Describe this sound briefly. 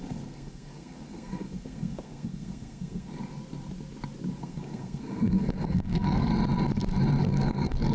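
Mountain bike rolling over a rough forest singletrack, heard through a camera mounted on the bike.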